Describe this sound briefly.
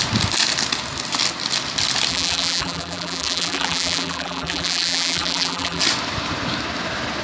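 Clear plastic packaging bag crinkling and rustling as it is handled and opened, with sharp crackles.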